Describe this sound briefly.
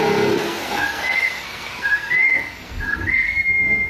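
Table saw running with a steady motor hum as a plywood sheet is fed across the blade.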